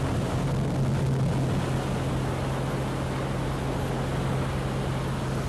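Light aircraft's piston engine and propeller running steadily at a constant pitch, heard loud inside the cabin with a heavy rush of noise.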